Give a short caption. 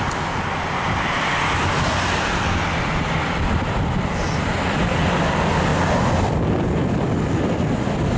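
Diesel train engines running in a railway yard: a V/Line VLocity diesel railcar runs past close by while a group of diesel-electric locomotives moves at low speed.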